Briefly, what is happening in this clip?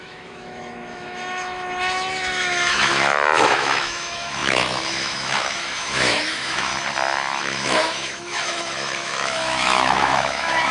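Electric Mikado LOGO 700 XXTREME radio-controlled helicopter flying aerobatics.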